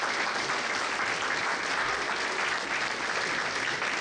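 Banquet audience applauding, a steady, dense round of clapping.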